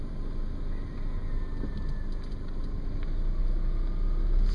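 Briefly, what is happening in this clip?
Car interior noise while driving: a steady low rumble of engine and tyres on the road, heard inside the cabin.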